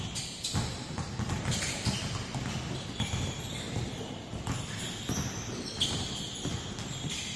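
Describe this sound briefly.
Many basketballs dribbled at once on a hardwood gym floor, a dense, continuous patter of overlapping bounces echoing in a large hall, with short high squeaks here and there.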